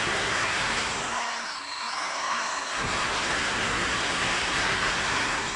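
AEG SB 500 RE corded impact drill in hammer mode drilling into a concrete block with a 6 mm masonry bit. The motor whine dips and picks back up about one and a half seconds in, then winds down near the end as the trigger is released.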